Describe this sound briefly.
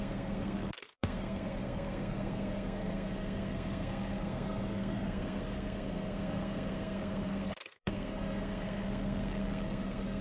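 Helicopter cabin noise in flight.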